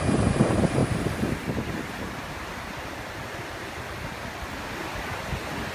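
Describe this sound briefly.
Gusting wind noise on the microphone over a steady engine hum with a faint high whine, as heard filming from a helicopter over storm seas.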